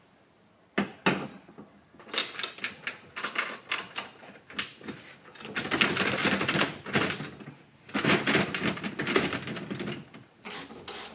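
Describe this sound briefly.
Socket ratchet wrench clicking as the bolts holding a boat seat to its swivel base are run in.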